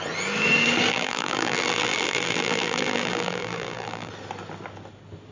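Electric hand mixer switched on and beating ghee into a whipped egg-and-sugar batter, its beaters running in the bowl with a motor whine. It runs for about three seconds, then fades out.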